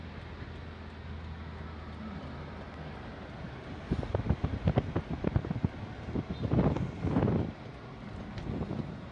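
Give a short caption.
Steady road and engine noise heard from inside a moving car.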